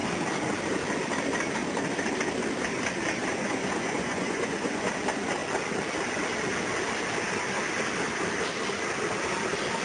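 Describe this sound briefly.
Freight train's covered hopper and tank cars rolling past at speed: a steady rush of steel wheels on rail.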